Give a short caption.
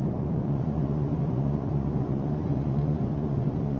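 Steady low drone inside the cabin of an Airbus A330 MRTT tanker aircraft in cruise flight: engine and airflow noise, unchanging throughout.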